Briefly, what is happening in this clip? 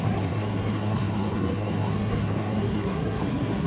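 A NABI 40-SFW transit bus's Caterpillar C13 diesel running at a steady pitch, heard from inside the cabin at the rear.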